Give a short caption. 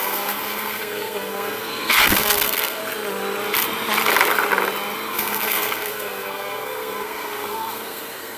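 Bissell PowerForce Compact upright vacuum cleaner running on carpet, its motor a steady hum, with several loud bursts of crunching and crackling as it sucks up dry debris, plus a few sharp clicks of hard bits hitting inside.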